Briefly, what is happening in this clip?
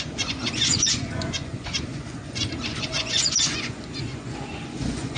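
A flock of zebra finches calling.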